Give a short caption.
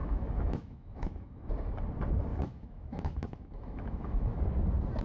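Aerial firework shells bursting in a dense barrage.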